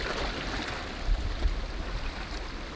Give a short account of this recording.
Ocean waves crashing sound, Sony PCM D50